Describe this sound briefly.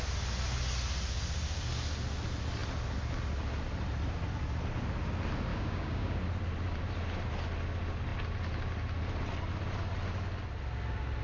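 Yamaha Ténéré 700's parallel-twin engine running steadily while riding, mixed with wind and road noise on the moving bike.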